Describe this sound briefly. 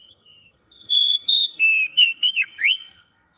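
Oriental magpie-robin singing: seven short phrases of clear whistled notes, many sliding downward.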